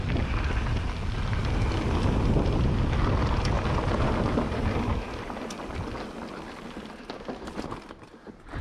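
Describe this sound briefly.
Wind buffeting a mountain-bike action camera's microphone as the bike rides fast down a dirt jump trail, with rumble and rattle from the tyres on the loose dirt.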